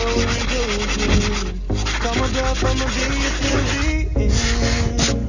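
Hand sanding of a boat's fibreglass hull: a sanding block rubbed back and forth in quick strokes over old, flaking paint, with two brief pauses.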